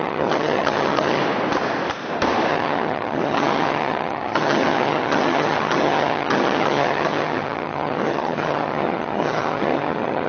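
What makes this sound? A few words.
firecracker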